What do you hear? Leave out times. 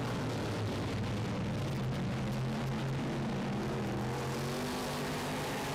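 Several dirt-track stock cars racing, their engines running hard together in a loud, continuous drone that shifts slightly in pitch.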